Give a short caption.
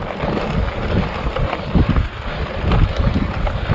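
Mountain bike rolling fast over a loose, rocky dirt trail: a steady rush of wind on the microphone, tyres crunching on gravel, and the bike rattling with many small clicks and knocks over the stones.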